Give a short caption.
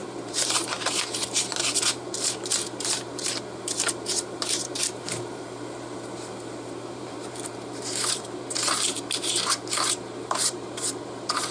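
Flat paintbrush dry-brushing metallic highlights onto a textured painted prop: quick, irregular scratchy strokes of bristles on the surface.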